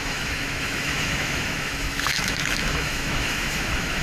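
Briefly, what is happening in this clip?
Wind rushing over a GoPro's microphone and water hissing under an inflatable flying-fish ride towed at speed.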